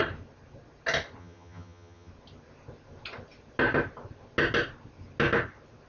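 Metal cookware clattering: a utensil knocking and scraping against a frying pan on the stove in about eight short, sharp bursts.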